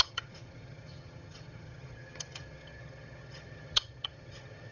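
Small sharp clicks in three pairs, the loudest about four seconds in, from a handheld component tester and its crocodile-clip leads being handled and its push button pressed, over a steady low hum.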